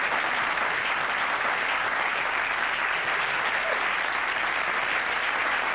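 Studio audience applauding, with steady clapping throughout.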